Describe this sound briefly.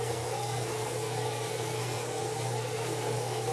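Steaks sizzling steadily in oil in a cast-iron skillet, over a constant low hum.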